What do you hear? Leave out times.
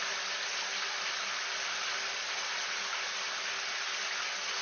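Steady rushing hiss of water running from a tap into a tank.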